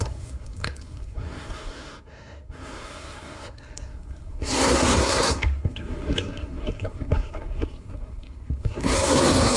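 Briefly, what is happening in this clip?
Close-miked eating of instant ramen.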